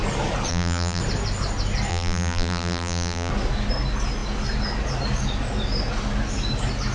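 Steady low hum and churning water from an electric narrowboat moving under propeller through a brick canal tunnel, with small birds chirping and trilling over it.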